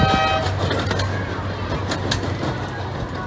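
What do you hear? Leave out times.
Miniature park train passing, its wheels clicking over the rail joints in a steady run.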